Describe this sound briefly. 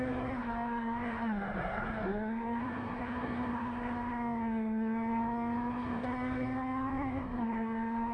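Toyota AE86 drift car's engine heard from inside the cabin, held at high revs, its pitch rising and falling as the driver works the throttle.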